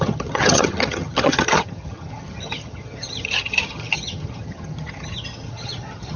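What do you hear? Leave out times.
Plastic packaging and toy drone parts being handled.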